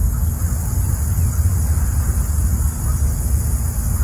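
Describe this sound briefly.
Crickets chirping in a steady, unbroken high-pitched chorus, over a low rumble.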